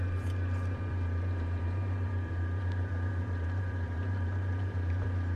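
Outboard engine of a bass boat running at steady cruising speed, a low even drone with water rushing along the hull.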